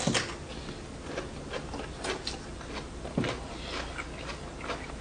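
Chewing and eating mouth sounds: many short, wet clicks and ticks as noodles and food are chewed, with two brief low thumps, one just after the start and one about halfway through.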